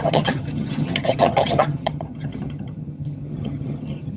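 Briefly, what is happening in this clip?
Hand rubbing and scrubbing on the black plastic body of a Kodak Instamatic 300 camera, working the white oxidation off.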